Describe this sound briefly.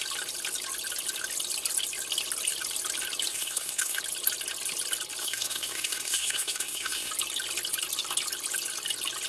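Water trickling and dripping steadily, a dense patter of small splashes with no change, as from an aquarium's filter return or aeration splashing at the surface.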